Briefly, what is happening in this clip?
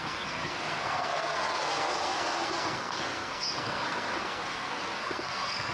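Swallows calling with short, high chirps scattered throughout, over a steady rush of wind noise on the microphone.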